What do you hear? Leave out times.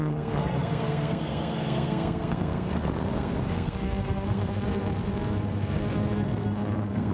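DJI Phantom 2 quadcopter's motors and propellers humming in flight, with wind on the microphone.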